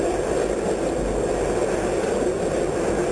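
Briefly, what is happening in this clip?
Multihead food weigher with stainless-steel hoppers running.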